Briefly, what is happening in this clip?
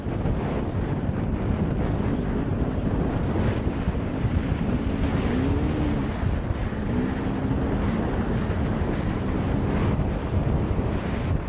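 Sherco SE-R 300 two-stroke single-cylinder enduro motorcycle engine under way, its pitch rising and falling again and again as the throttle opens and closes, with wind noise on the microphone.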